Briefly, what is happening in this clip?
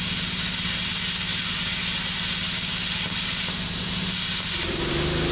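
VEVOR Cut 50 plasma cutter cutting steel: a loud, steady hiss from the torch with a low hum underneath.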